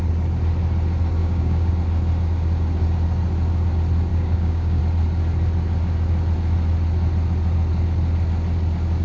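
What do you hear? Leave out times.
A steady low mechanical hum that holds one pitch throughout.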